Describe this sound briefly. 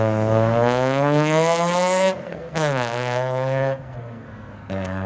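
Honda Civic hatchback with a loud aftermarket exhaust, revved hard as it pulls away. The engine note climbs and drops again and again through revs and gear changes.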